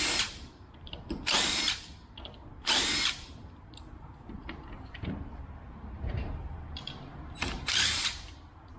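Cordless driver with a T30 bit backing out the bolts that hold the actuator on a Can-Am SmartLok front differential, in four short bursts of about half a second each, with light clicks of metal parts being handled in between.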